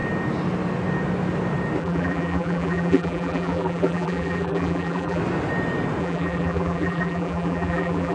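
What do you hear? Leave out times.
Steady low hum of a large cruise ship's engines under way, over open-air waterfront noise.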